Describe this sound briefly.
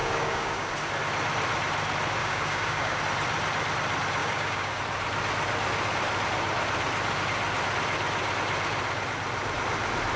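Steady engine and rumble noise of a heavy vehicle running.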